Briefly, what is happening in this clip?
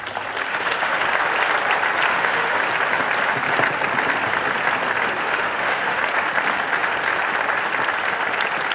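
Audience applause, a dense steady clapping.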